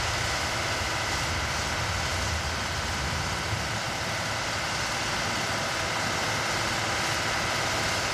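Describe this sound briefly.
Heavy military truck and generator engines running steadily.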